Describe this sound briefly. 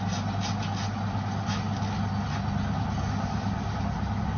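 A steady mechanical hum that holds an even pitch.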